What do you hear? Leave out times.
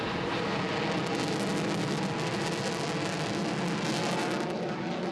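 F-16CJ fighter jet flying past, its jet engine noise loud and continuous, with a sweeping, phasing whoosh as the pitch bands shift.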